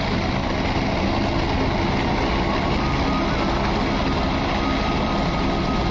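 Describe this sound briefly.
Single-rotor helicopter running loud and steady with its main rotor turning.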